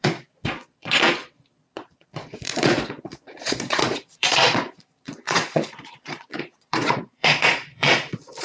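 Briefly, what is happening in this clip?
Handling noise from an Upper Deck The Cup hockey card box being handled and set down on a glass counter: a quick run of irregular short scrapes, rustles and knocks.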